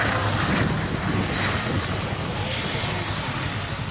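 Gloster Gladiator biplane's Bristol Mercury nine-cylinder radial engine running steadily in a flypast, growing gradually fainter as the aircraft moves away.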